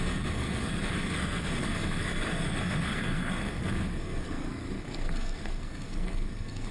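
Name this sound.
dirt bike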